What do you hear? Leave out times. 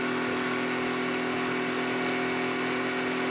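Motorboat engine running steadily at speed while towing a tube, a constant hum that does not change pitch, with the rush of the boat's wake water under it.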